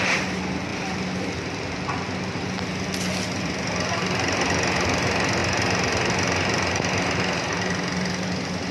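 Electric fan motor running with a steady low hum; a single sharp click about six and a half seconds in.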